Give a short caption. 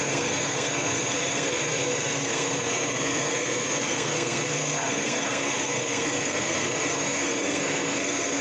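Puffed-rice (muri) making machine running: a steady mechanical hum with a high hiss over it.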